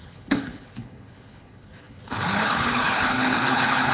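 Countertop blender starting about halfway in: the motor spins up quickly to a steady pitch and runs, chopping basil and walnuts for pesto. A single sharp click comes just under half a second in.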